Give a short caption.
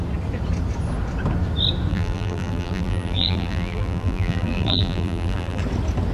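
Male Eurasian wigeon calling.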